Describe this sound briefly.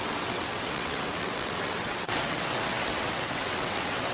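Rushing water.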